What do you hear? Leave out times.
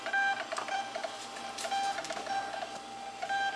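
Rollo thermal label printer feeding out a strip of shipping labels. Its feed whines in a steady tone that pulses in short runs, with a few clicks.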